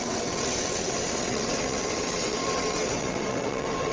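Steady rushing hum of a Shinkansen train standing at a station, with a faint thin steady whine over it.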